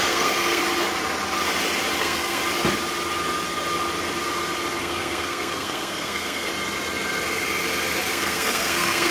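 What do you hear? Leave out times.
iRobot Roomba s9+ robot vacuum running on a hard wood-look floor.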